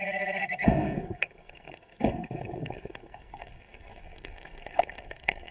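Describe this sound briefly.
Underwater metal detector's audio signal heard beneath the water.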